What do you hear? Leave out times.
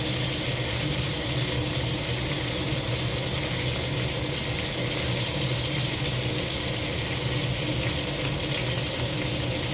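Crab legs and shrimp sizzling in hot oil in a wok, a steady hiss throughout, over a steady low hum.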